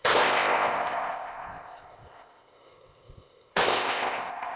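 Two shots from a 9mm Glock 19 pistol, about three and a half seconds apart, each echoing and dying away over a second or more.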